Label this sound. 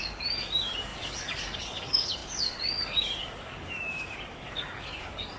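birds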